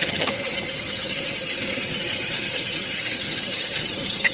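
Bachmann HO-scale Emily model locomotive running along the track under DCC control, its motor driven by a Digitrax DZ126 decoder: a steady hum and whine of the small motor and gears with the wheels rolling on the rails. Two light clicks, about half a second in and near the end.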